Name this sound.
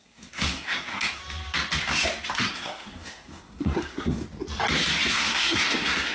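dog claws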